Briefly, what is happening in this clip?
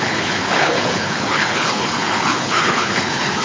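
Freight cars of a Norfolk Southern coal train rolling past, with a steady rumble of wheels and rapid clicking over the rail joints.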